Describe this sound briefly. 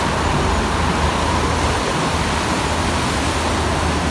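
Sea waves washing and swirling over rocks at the foot of a seawall, a steady rushing with a low rumble beneath.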